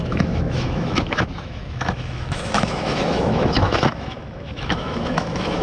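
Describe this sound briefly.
Skateboard wheels rolling on a smooth concrete skatepark floor, with about ten sharp wooden clacks of the deck popping and landing.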